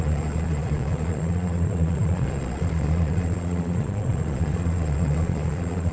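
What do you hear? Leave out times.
Steady drone of a fast ferry's engines heard from inside the cabin, with the rush of water along the hull and a thin, high, steady whine.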